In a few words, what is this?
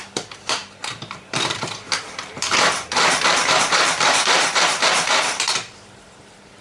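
food chopper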